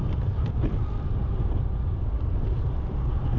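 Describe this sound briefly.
Steady rumble of wind and road noise from a bicycle in motion, with a few short clicks.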